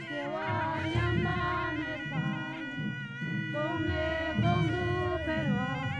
8J6V5HMH+8R - Leh - Ladak - Inde
Leh - Ladak - Inde
Procession sur les hauteurs de la ville
Fostex FR2 + AudioTechnica AT825